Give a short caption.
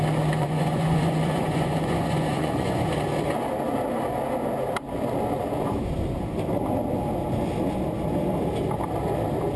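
Euro Rod stock car engine running at low, steady revs.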